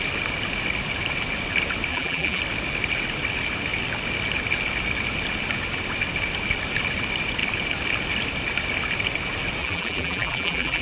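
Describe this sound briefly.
Shallow creek water running and trickling over rocks close by, a steady babble with small splashing ticks.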